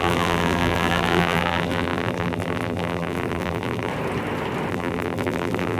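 Very heavy rain falling steadily: an even, constant hiss of rain on the wet road and ground.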